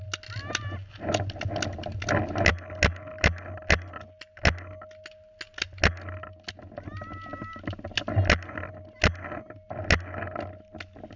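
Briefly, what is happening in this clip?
Paintball markers firing.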